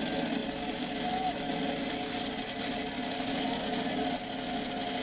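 Monster truck engine running at a low, steady idle with a rapid, even clatter as the truck creeps along the track.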